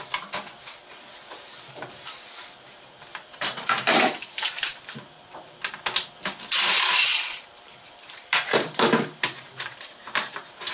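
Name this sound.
electric screwdriver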